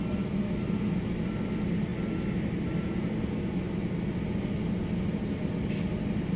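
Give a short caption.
Heavy diesel excavator engine running steadily, a continuous low rumble.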